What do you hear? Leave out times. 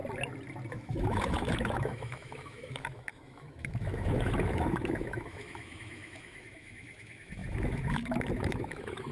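Scuba divers breathing through their regulators underwater.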